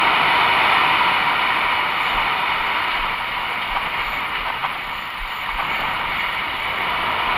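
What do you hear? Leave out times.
Ocean surf breaking and washing up a sand beach.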